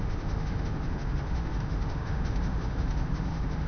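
Light, rapid dry scratching: a knife blade scraping flakes of gold leaf off its paper sheet. A steady low hum sits underneath.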